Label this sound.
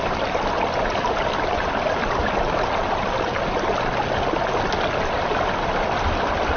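stream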